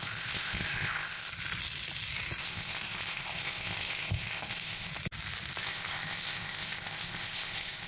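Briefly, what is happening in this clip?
Bone-in ribs sizzling on a griddle plate over a wood campfire, a steady frying hiss with scattered small pops.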